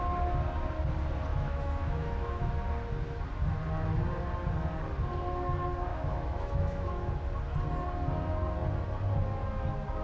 all the mornings of the ... - aug 11 2013 sunday 11:11
Maribor, Slovenia, 11 August